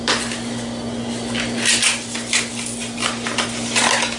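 A small cardboard product box being opened and the bottle slid out of it: a scattered run of light taps, scrapes and rustles, over a steady low hum.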